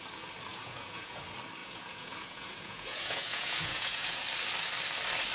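Tuna steaks searing in a frying pan, a steady sizzle that jumps much louder about two and a half seconds in as the pan's lid is lifted off.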